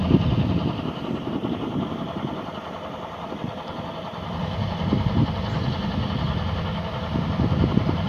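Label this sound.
diesel locomotive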